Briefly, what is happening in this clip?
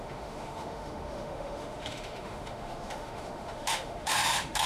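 Small plastic wind-up toy being wound by hand: short, irregular bursts of ratchet clicking as the winder is turned in spurts.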